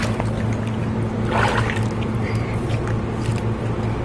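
Pool water sloshing and dripping as a person climbs out over the edge onto the deck, with one brief slosh about one and a half seconds in. A steady low hum runs underneath.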